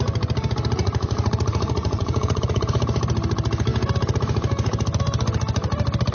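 Improvised boat outboard motor, built from a generator-type engine, running steadily with a rapid, even putt-putt.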